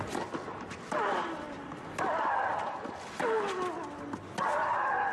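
Tennis rally on clay: a racket strikes the ball about once a second. Most strikes are followed at once by a player's short grunt that falls in pitch.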